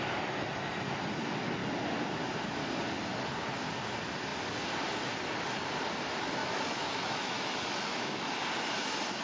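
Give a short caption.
Boeing 767-300 freighter's twin jet engines at takeoff power during the takeoff roll.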